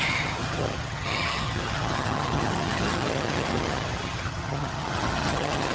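Steady rushing noise that swells and eases, over a low rumble, cutting off suddenly near the end.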